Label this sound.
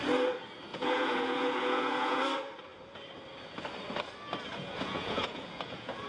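steam train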